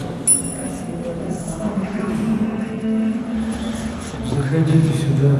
St. Basils Cathedral, Tverskoy District, Moscow, Russia - Men Chorus Surprise
Climbing through the tiny claycaves of this veryvery old orthodox christian cathedral, overly painted, repainted and decorated with colourful horror-film-like stiched, carved, drawn, gold framed oil-and frescopainted frowns, figures, gestures and situations we heard these voices in the dark. An accidental find of a men chorus, happily singing for litte audiences that squeeze all of a sudden in from before unseen corners.